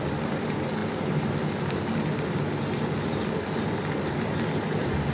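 Peas and masala sizzling steadily in oil in a kadhai, with a few faint crackles.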